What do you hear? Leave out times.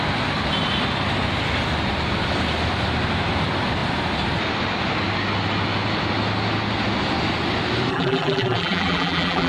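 Steady traffic noise from a busy multi-lane highway: the tyres and engines of passing cars, buses and motorbikes blending into a continuous wash.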